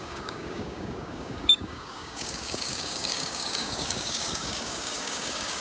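A click just under one and a half seconds in, then a steady hiss of water jets spraying from the model fire trucks of a push-button water-cannon salute display onto a model airliner.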